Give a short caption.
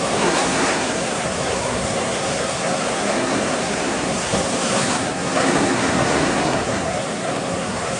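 Ocean surf breaking on the shore: a continuous rushing wash that swells louder with each breaking wave, with wind buffeting the microphone.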